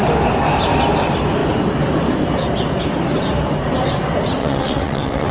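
Steady murmur of a crowd, with many short, high-pitched bird chirps over it. The chirps come thicker from about halfway through.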